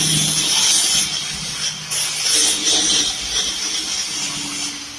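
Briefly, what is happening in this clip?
Three bursts of harsh hissing from metalwork on a stainless steel railing joint.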